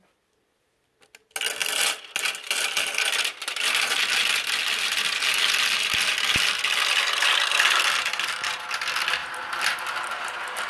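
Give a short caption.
A handful of glass marbles rattling and clicking down a plastic marble run and spinning round its funnel bowls.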